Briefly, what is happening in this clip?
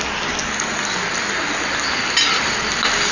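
Chopped tomatoes and onions sizzling in hot oil in a kadai.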